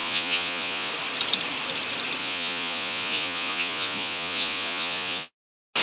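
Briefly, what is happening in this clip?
Spring water trickling and dripping down a rock face: a steady splashing patter with sharper individual drops.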